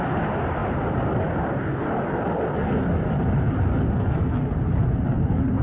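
F/A-18 twin-engine jet running in flight, a loud steady rush of jet noise that grows deeper over the seconds.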